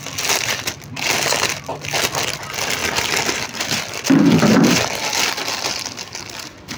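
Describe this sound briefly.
Clear plastic polybag around a T-shirt crinkling and rustling as it is handled and opened, in irregular bursts.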